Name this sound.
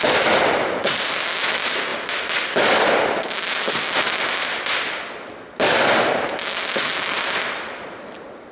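fireworks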